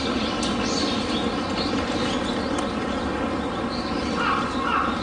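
Steady outdoor background noise with faint, scattered bird calls. Bending, voice-like sounds come in near the end.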